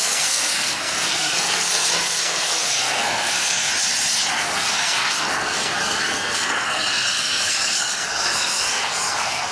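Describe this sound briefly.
The gas-turbine engine of a large radio-controlled F-16 model jet running steadily at high power, with a thin high whine on top.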